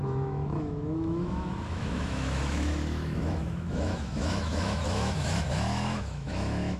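Performance car engines revving and accelerating away, their pitch rising and falling with each rev, cutting off abruptly near the end.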